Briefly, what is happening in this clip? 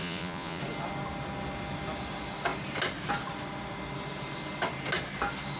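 Injection moulding machine running a cable tie mould: a steady machine hum with several level tones.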